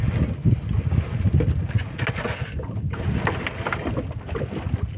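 Wet gill net being hauled by hand into a small boat, the mesh and floats patting and dripping in irregular little ticks, over a steady low rumble of wind on the microphone.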